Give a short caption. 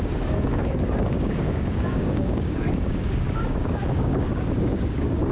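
Wind buffeting the microphone and water rushing along the hull of a Sonar keelboat sailing at speed, a steady heavy rumble.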